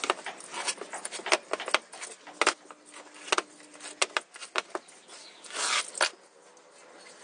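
Irregular light clicks and sharp taps as small hand tools and wood are handled on a wooden workbench, with a brief scraping rustle about five and a half seconds in.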